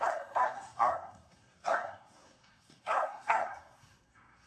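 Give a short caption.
Bully-breed dogs barking in kennel runs: about nine short, loud barks in quick runs of two or three.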